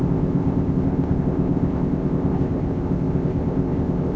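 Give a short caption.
Cabin noise of an Airbus A330 on its landing rollout, spoilers up.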